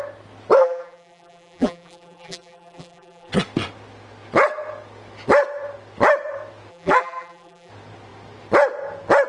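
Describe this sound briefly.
A dog barking: about sixteen sharp single barks in irregular runs.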